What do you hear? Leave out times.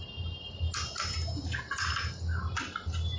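Light metallic clicks and scraping as an aluminium module clamp is fitted onto an aluminium solar mini-rail.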